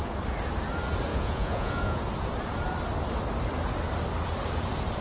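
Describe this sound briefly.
Open-air fairground ambience.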